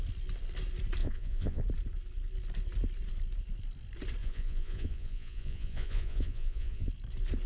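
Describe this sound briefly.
Fetish Cycles Fixation single-speed mountain bike ridden along dirt singletrack: a steady low rumble of tyres on the trail, broken by frequent sharp clicks and rattles as the bike jolts over roots and bumps.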